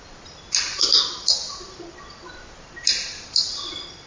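Computer mouse clicking: five short, sharp clicks, three within the first second and a half and two more a little after the three-second mark.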